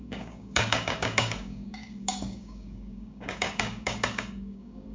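Metal spoon clicking and scraping against dishes as black olives are spooned into a plastic mixing bowl of batter: two quick runs of clicks, about a second in and again past the middle.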